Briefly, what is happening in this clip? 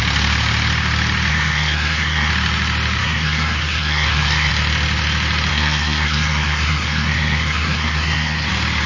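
Diesel tractor engine running steadily as it drives a rotavator through the field, a low, even drone.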